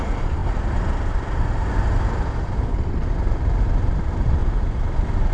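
Motorcycle riding along at speed: a steady rush of wind on the microphone, heaviest in the low end, with the engine and tyre noise blended underneath.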